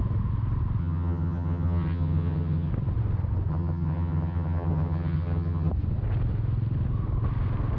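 A motorcycle engine running steadily while the bike cruises on the open road, heard from the bike itself, with wind rushing over the microphone.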